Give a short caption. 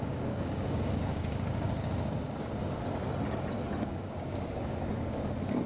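V-twin cruiser motorcycle engine running steadily while riding, a continuous low rumble.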